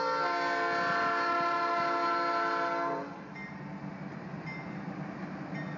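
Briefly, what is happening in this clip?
Norfolk Southern diesel locomotive horn, a chord of several notes.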